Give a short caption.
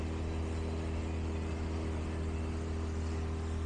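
Parsun 20 hp four-stroke outboard motor running steadily at full throttle, driving an inflatable boat upstream against the current, with water rushing past the hull.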